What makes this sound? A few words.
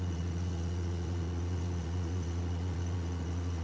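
excavator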